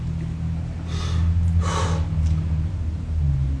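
A man breathing, two soft breaths about a second apart, over a steady low hum.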